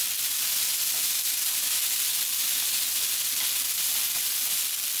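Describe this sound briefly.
Potato slices, shimeji mushrooms and minced meat sizzling steadily in a nonstick frying pan while a wooden spatula stirs them, with occasional sharp knocks of the spatula against the pan.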